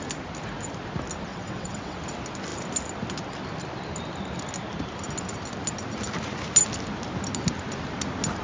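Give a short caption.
Metal dog collar tags jingling in quick, irregular clinks as the dogs walk, over a faint steady hiss.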